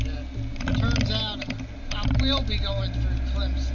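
Low, steady hum of a car driving slowly, heard from inside the cabin, with a person's voice talking over it twice.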